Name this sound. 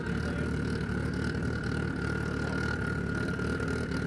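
car engine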